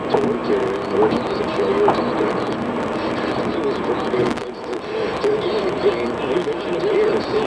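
Steady road and engine noise of a car driving on a highway, with an indistinct talk-radio voice running underneath. The noise drops briefly about halfway through.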